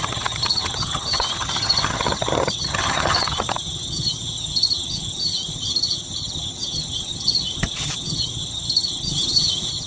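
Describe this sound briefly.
High, even chirping in the background.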